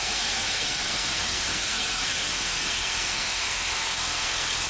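Craftsman 19.2-volt cordless impact wrench hammering steadily without a pause on the 24 mm rear axle nut of a Suzuki DRZ400SM, breaking the nut loose. Its battery is running a little low.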